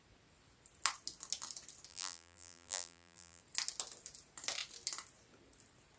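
African grey parrot crunching a morsel held in its foot with its beak: a string of sharp, irregular cracks and crunches, the loudest about a second in, dying away after about five seconds.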